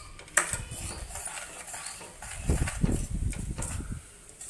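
Spatula stirring and scraping a thick onion-tomato masala paste frying in oil in a steel kadhai, knocking against the pan, with a sharp clack about half a second in and heavier knocks around three seconds.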